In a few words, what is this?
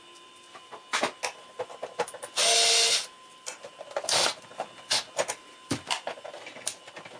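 electric screwdriver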